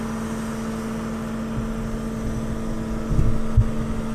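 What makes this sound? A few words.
heavy equipment engine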